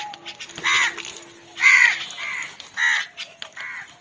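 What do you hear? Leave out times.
A flock of house crows cawing.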